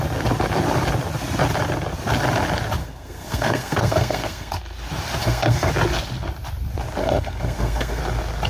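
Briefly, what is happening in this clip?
A black plastic barrel and a tarp dragged on a rope across asphalt behind a walking horse, making a steady rough scraping rumble.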